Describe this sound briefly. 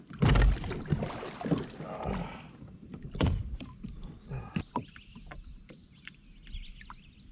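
Water splashing against a kayak hull, in irregular bursts with several sharp knocks on the boat among them.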